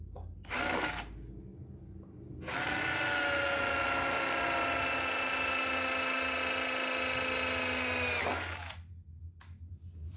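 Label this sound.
drill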